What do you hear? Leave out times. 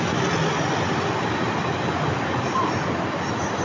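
Police van driving away: steady engine and tyre noise.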